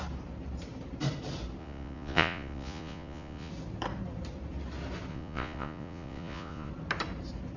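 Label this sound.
dishes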